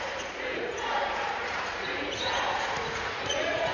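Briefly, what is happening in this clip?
Arena sound of a basketball game: a ball dribbling on a hardwood court amid crowd voices echoing in a large hall. The sound changes abruptly a few times, at edits between clips.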